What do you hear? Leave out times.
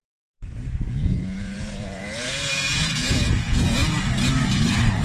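Dirt bike engines revving up and down repeatedly as the motocross bikes accelerate and shift along a sandy track.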